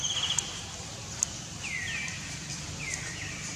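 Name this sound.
animal call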